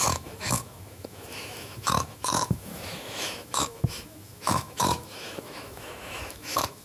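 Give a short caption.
Scattered, irregular clicks and taps of small plastic toy-figure pieces being handled and knocked together.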